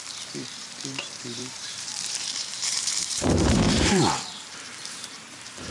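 Charcoal grill fire sizzling and crackling, with a loud low whoosh about three and a half seconds in as the flames flare up.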